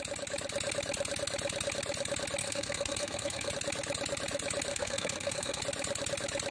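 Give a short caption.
Small stationary diesel engine driving a water pump, running steadily with a fast, even beat and a steady whine.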